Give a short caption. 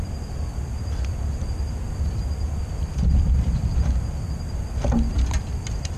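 Insects chirring steadily at two high pitches. A few soft knocks and scrapes come through.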